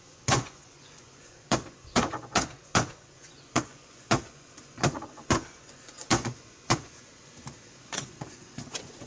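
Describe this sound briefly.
Hammer driving nails into the wooden porch framing.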